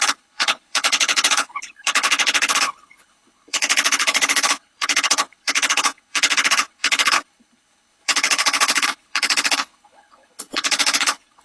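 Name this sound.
mallet and chisel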